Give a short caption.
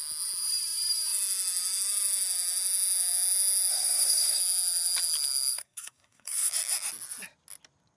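Casting reel's drag buzzing steadily as a hooked fish pulls line off the spool, the pitch wavering up and down.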